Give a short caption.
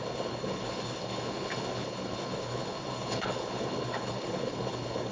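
Metal spoon knocking and scraping against an aluminium pan and a foil takeaway tray as biryani rice is scooped across.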